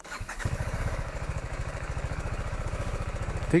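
TVS Apache RR 310's single-cylinder engine starting about half a second in, then idling steadily with an even pulse.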